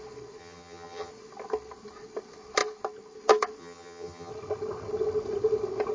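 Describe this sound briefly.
Underwater sound heard through a camera housing.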